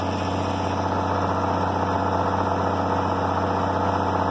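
International Harvester 706 tractor engine running steadily, its PTO switched off.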